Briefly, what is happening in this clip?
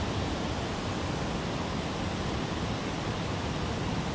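Steady rush of stream water pouring over a low weir into a shallow pool, an even wash of sound with no breaks.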